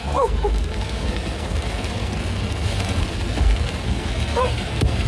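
Heavy rain drumming on a car's roof and windows, heard from inside the cabin over the low rumble of the car driving. A woman laughs briefly near the end, and a single sharp click sounds about four and a half seconds in.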